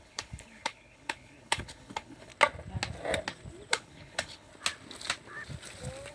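A knife clicking and tapping against a metal platter while cutting raw whole chickens: sharp, irregular clicks, two or three a second.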